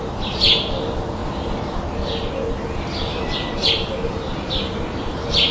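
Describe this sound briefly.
Birds chirping in short, scattered calls, some singly and some in quick clusters of two or three, over a steady low background noise.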